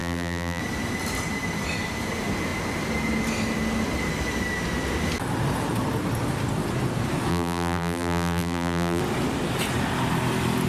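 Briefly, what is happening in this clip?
Street traffic beside a sidewalk: road noise and passing vehicles.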